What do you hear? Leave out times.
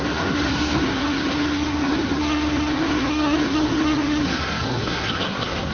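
Road and wind noise from a moving vehicle.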